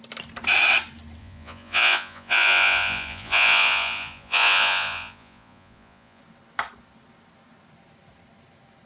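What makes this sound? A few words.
model locomotive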